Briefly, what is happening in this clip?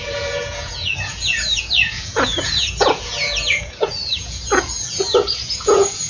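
Chickens clucking.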